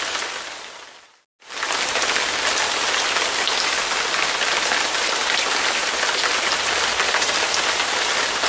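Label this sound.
hiss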